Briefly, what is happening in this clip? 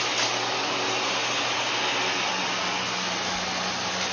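Kenmore upright vacuum cleaner running steadily on carpet, with short sharp crackles now and then as it sucks up crunchy debris.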